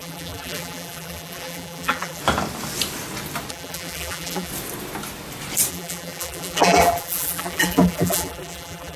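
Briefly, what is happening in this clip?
Food-preparation handling sounds: scattered light clicks.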